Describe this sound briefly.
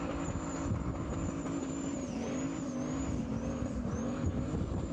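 A car engine revving hard with its tyres squealing in a burnout.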